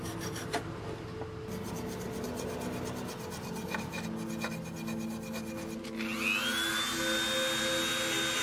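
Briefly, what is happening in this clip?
Sandpaper on a wooden stick rubbed back and forth over rusty steel pliers, scraping the rust off.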